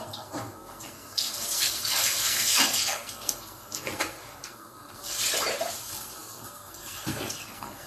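Hot water in a steel pot of dried eggplant, zucchini and pepper shells, making a running, bubbling water sound that swells and fades several times.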